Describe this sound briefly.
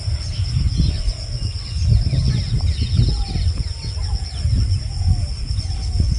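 Steady, high-pitched insect chirring with a fast fine pulse, over a low rumbling noise.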